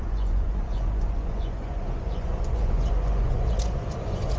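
Steady low rumble of background noise, with a few faint light clicks scattered through it.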